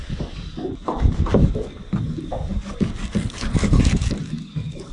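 Knife scraping and cutting through a snapper fillet on a wooden cutting board, with wet handling of the fish, in uneven bursts. Water lapping against the boat runs underneath.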